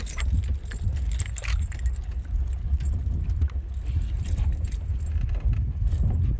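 Fishing tackle clicking and rattling (spinning rod, reel and lure) as a caught fish swings on the line, over a steady low rumble.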